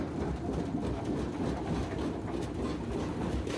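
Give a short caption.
Stone-crushing plant running: the vibrating grizzly feeder shakes granite blocks and mud over its steel pan and grizzly bars toward the crusher. It makes a steady, loud metallic clatter of rock knocking on steel over a heavy machine rumble.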